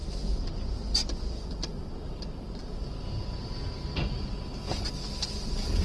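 Steady low rumble of a car driving on a snowy road, heard from inside the cabin, with a few light clicks. The rumble grows louder about five and a half seconds in.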